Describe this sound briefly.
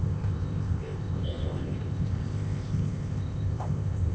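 Steady low rumble of road traffic.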